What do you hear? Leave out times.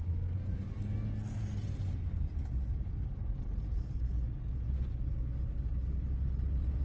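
Car engine and road noise heard from inside the cabin while driving: a steady low rumble, with a faint whine that rises in pitch a couple of times as the car picks up speed.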